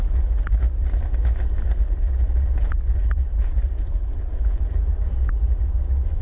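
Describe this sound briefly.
Wind buffeting the mic of a camera on a moving electric kick scooter, a steady low rumble mixed with road noise, with scattered small clicks and rattles.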